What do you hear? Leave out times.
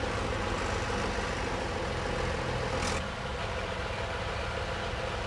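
Drilling rig's engines running steadily, a continuous deep mechanical drone with a constant pitch.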